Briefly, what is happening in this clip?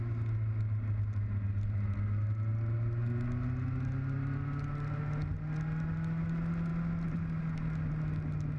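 Kawasaki Ninja motorcycle engine heard from on the bike while riding, its note rising and falling several times as the throttle opens and closes, over a steady hiss of wind and rain on the camera.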